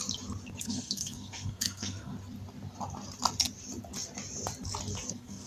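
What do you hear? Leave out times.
Close-miked chewing of pani puri: the crisp fried puri shells crunching between the teeth in many short, irregular crackles and crunches, over a steady low hum.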